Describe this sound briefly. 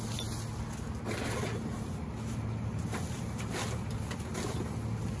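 Rear-loader garbage truck running at idle: a steady low hum, with a few short knocks.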